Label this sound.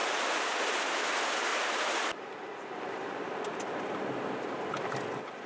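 stream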